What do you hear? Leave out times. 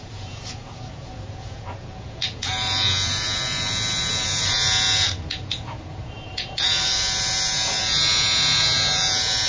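Laforte cordless hair trimmer buzzing.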